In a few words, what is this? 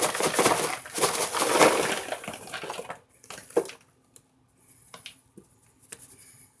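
cornstarch chunks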